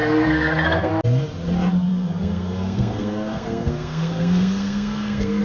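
Turbocharged VW Jetta TSI launching off a drag-strip line on a wet track, revs climbing steeply as the tyres spin. From about a second in it is heard from inside the cabin, the engine pulling hard, its pitch dropping briefly near four seconds in at an upshift and climbing again; the wheelspin is the loss of traction on the wet surface that the driver says lasted up to 100 km/h.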